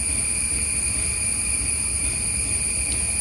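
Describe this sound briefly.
Steady insect chorus, a continuous high-pitched drone that does not change, over a low rumble.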